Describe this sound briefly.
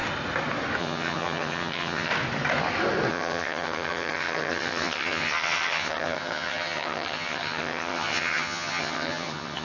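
Skateboard wheels rolling on concrete, with repeated clacks and hard impacts from tails popping and boards landing.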